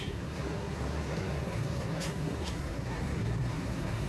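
Busy street ambience at a roadside food stall: a steady low hum of traffic and engines with crowd voices mixed in, and a couple of sharp clicks about two seconds in.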